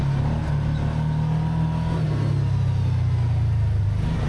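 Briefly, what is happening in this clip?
Kawasaki Teryx4 UTV's V-twin engine running steadily while driving, its pitch holding with small dips and rises.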